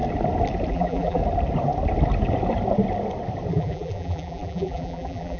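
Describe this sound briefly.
Underwater sound of a scuba dive heard through a camera housing.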